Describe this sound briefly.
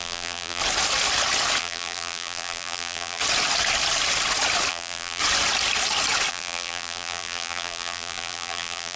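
Steady trickle of running water, like a small stream.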